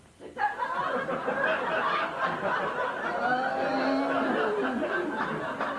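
Theatre audience laughing: many people at once, breaking out about half a second in and going on steadily.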